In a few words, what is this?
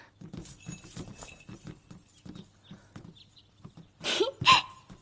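horse hooves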